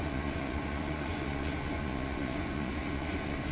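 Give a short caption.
ONCF DH-402 diesel-hydraulic locomotive running light, its engine a steady drone with a low hum and held tones, growing slowly fainter as it draws away.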